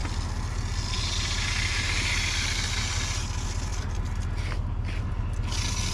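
Irrigation well pumping, water rushing through the steel discharge pipe over a steady low hum. The gate valve's handwheel is turned by hand, with scraping, ratcheting clicks from about three seconds in to nearly six, closing the valve down to raise the line pressure.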